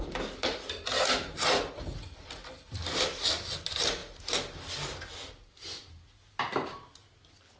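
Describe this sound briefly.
Wood scraping and rubbing on wood in irregular strokes as wooden laths and wedges are pushed and slid under the cords that clamp a freshly glued guitar soundboard.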